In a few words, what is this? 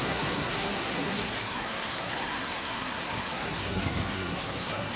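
rain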